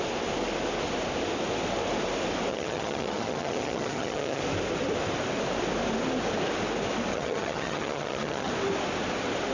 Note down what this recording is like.
Into narrow cobblestones streets, a German tourists group is visiting Maastricht. I'm entering into a bakkery, behind there's an enormous water mill. At the end, a Spanish tourists group leaves with the bikes.